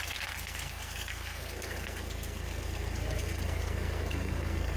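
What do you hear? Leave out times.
A vehicle's engine running under way on a rough dirt road, heard from inside the vehicle.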